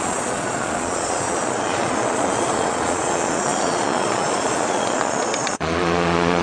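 TTC T-1 subway train running away along the track, a steady rumble of wheels and motors. Near the end the sound drops out for a moment and a steady low hum with a few even tones takes over.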